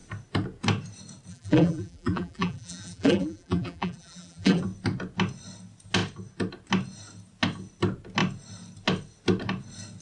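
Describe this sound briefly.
Slotting tool in a milling machine's collet scraping through the bore of a cast aluminium hand wheel, cutting an internal keyway one quill stroke at a time with light cuts of about 0.05 mm and cutting oil.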